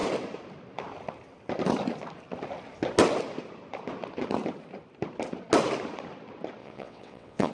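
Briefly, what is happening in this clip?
Fireworks going off overhead.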